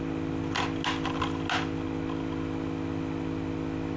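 Plastic DVD case being handled and snapped shut: a quick cluster of clicks between about a half and one and a half seconds in, two of them sharp, over a steady background hum.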